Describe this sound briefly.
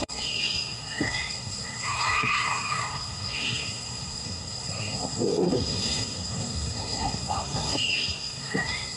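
Forest ambience: a steady high-pitched insect drone.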